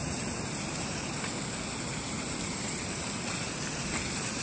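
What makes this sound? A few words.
fountain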